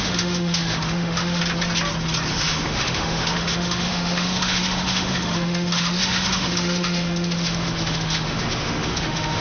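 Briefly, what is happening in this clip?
Proton Neo rally car heard from inside the cabin, its engine running hard at high revs on a gravel stage, with gravel and tyre noise underneath.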